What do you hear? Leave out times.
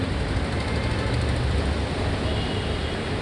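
Dense road traffic on a rain-soaked road: a steady hiss of tyres on the wet surface over the low rumble of cars, buses, trucks and auto-rickshaws.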